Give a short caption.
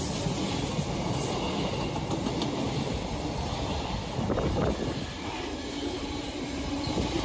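Loaded container wagons of a freight train rolling past.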